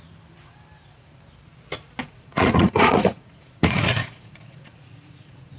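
Handling noise from a small relay and its soldered wires being turned in the fingers: two light clicks, then two brief rustling scrapes about a second apart, with quiet either side.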